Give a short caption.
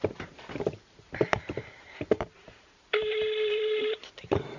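Telephone ringback tone coming through a smartphone's loudspeaker.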